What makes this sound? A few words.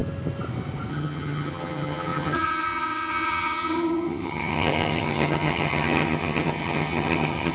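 electric train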